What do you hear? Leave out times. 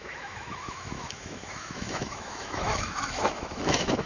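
Radio-controlled car driving on a dirt track, heard close up: its motor whines up and down with the throttle over tyre and dirt noise and knocks from bumps.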